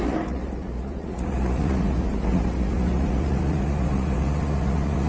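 Truck engine and road noise heard from inside the cab while driving. About a second in, the engine settles into a steady low drone.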